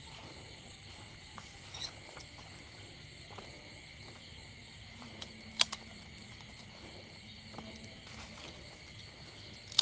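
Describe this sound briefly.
Steady chorus of night insects, several high trilling tones held throughout. A few sharp clicks or snaps cut through.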